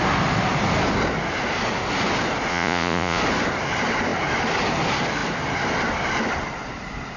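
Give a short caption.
Thunderbird limited express electric train passing through the station at high speed without stopping.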